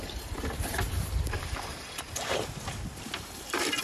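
Knocks and scrapes from a rusty metal ash bucket and long hand tools being handled on a gravelly canal bed: a sharp knock at the start, another about a second in, and scraping near the end, over a low wind rumble on the microphone.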